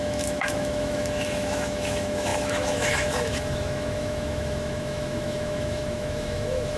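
Wooden spoon mixing a thick, wet spice paste in a stone mortar, soft squelching scrapes, with one sharp knock about half a second in. Coconut milk is poured into the paste near the end.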